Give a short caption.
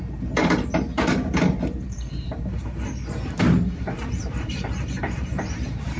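Table saw's blade-tilt mechanism being adjusted back to 90 degrees.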